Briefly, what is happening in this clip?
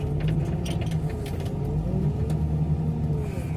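Engine of heavy car-crushing machinery running under load, its pitch repeatedly sagging and recovering as the machine is worked, with scattered knocks and clanks of metal.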